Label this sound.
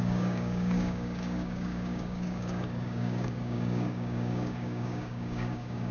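fire alarm pull station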